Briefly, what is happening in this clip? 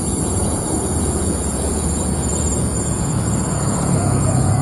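Steady high-pitched chorus of insects chirring, one band pulsing, over a low rumble.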